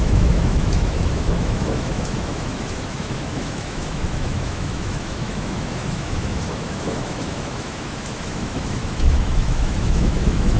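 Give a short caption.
Steady rain falling on wet grass and ground, with low rolling thunder swelling several times.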